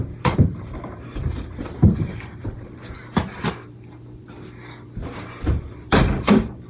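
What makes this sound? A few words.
basketball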